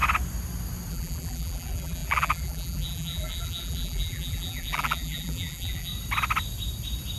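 Yellow-vented bulbul giving short, harsh, rasping alarm calls near its nest, four of them one to two and a half seconds apart. From about two and a half seconds in, a fast, high ticking series runs at about five ticks a second.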